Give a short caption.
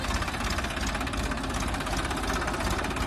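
TAFE 1038 DI tractor's diesel engine running steadily, an even rapid beat that holds at one speed.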